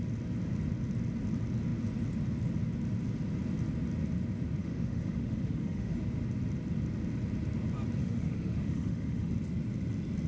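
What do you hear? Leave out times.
Steady cabin noise of a Boeing 737-800 climbing after takeoff, heard from a window seat over the wing: a deep engine and airflow rush with faint steady engine tones above it.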